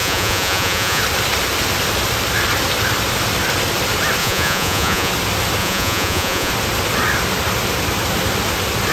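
Steady rushing noise with faint, short bird calls scattered through it.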